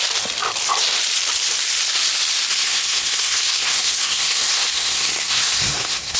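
Dry fallen leaves rustling and crunching underfoot as a person and a large dog walk through thick leaf litter, a steady crackling hiss.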